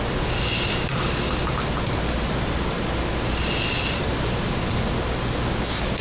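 A few sharp, isolated computer mouse clicks over a steady low microphone hiss, with two short soft hisses between them.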